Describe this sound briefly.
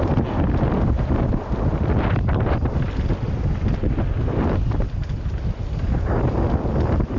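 Wind buffeting the microphone on a mountain bike riding fast down a dirt trail, with steady tyre rumble and frequent knocks and rattles from the bike over bumps.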